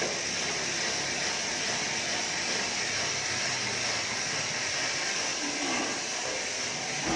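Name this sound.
hiss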